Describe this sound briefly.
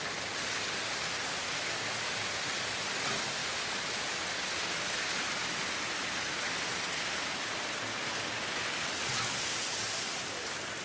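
Rotating brushes of a rollover car wash machine spinning and swishing against a car, a steady rushing noise. The machine is running its wash cycle.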